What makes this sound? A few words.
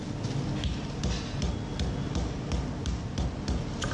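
knocking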